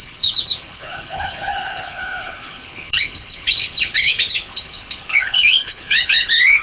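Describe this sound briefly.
Chestnut-capped thrush (anis kembang) singing a fast, varied, unbroken stream of high chirps and quick whistled sweeps.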